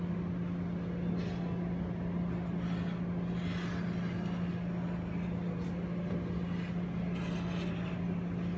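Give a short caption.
Steady machine hum: one constant low drone over an even rushing noise, with a few faint knocks here and there.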